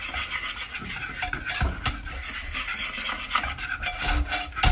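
Wire whisk beating a thick sauce in a glass bowl, scraping and clicking against the glass in quick, uneven strokes while more liquid is poured in and mixed a little at a time.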